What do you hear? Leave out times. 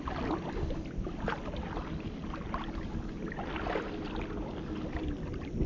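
Shallow water lapping and splashing in small ripples.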